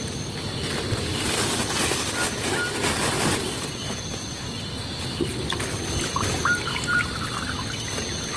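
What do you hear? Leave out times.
Shallow stream water trickling under a steady high-pitched chorus of night insects.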